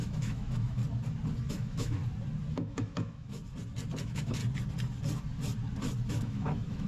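A metal fish scaler scraping the scales off a sevenband grouper in quick, repeated rasping strokes, about three a second. A steady low machine hum runs underneath.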